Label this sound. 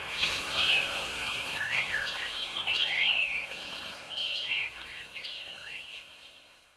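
birds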